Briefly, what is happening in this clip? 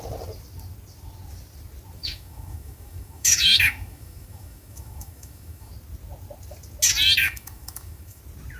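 Four short bursts of bird calls, with scattered sharp clicks as a southern yellow-billed hornbill pecks its bill into a plastic bottle feeder of seed.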